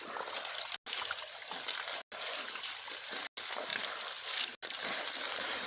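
Shallow muddy water sloshing and splashing as feet and hands move through it among water hyacinth. The sound is cut by short silent gaps about every second and a quarter.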